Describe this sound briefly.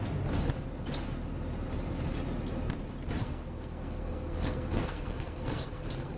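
Scania OmniCity double-decker bus running on the road, heard from the lower deck: steady diesel engine and drivetrain drone with road rumble and interior rattles and knocks.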